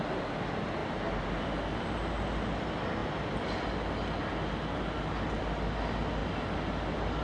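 A V/Line A class diesel-hauled passenger train running on the rails: a steady rolling rumble, with a low engine drone joining about half a second in.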